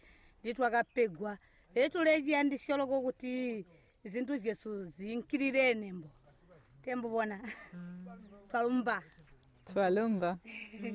Sebungwe River Mouth, Binga, Zimbabwe - We are the Tuligwasye Women...
the chairlady of the women's group Tuligwasye thanks Zubo and other supporters, one of the women members joins in saying with more seeds and more water... they would even work harder...!